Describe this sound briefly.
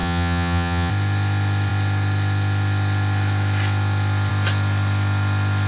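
Vibratory pump of a Rocket Cellini Premium espresso machine running through an espresso shot, a strong steady hum.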